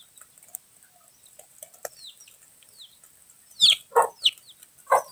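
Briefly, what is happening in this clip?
Mostly quiet.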